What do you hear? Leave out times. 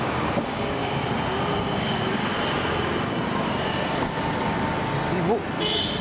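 Steady road traffic noise, an even rush of vehicle sound with faint voices beneath it.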